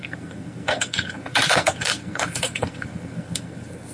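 Typing on a computer keyboard: irregular keystroke clicks, a few at a time, with the quickest run of keys about one and a half to two seconds in.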